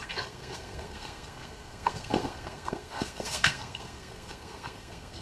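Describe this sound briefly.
English Mastiff puppy chewing and biting at sardines taken from a hand, faint, in a few short spells of small clicky mouth sounds.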